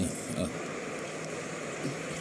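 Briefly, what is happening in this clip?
A few faint knocks in a quiet stretch.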